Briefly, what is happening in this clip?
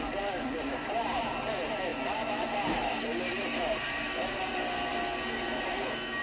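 CB radio receiving distant skip: garbled, warbling voices talking over one another.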